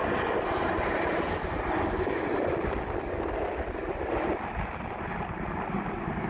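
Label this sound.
jet airliner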